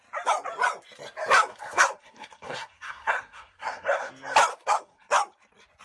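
Pit bull barking over and over, about two short, sharp barks a second, with a brief lull about five and a half seconds in.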